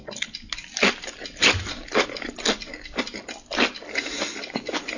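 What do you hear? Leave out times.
Close-miked eating: fast, irregular wet chewing, smacking and slurping as napa cabbage kimchi is stuffed into the mouth in big strips by hand.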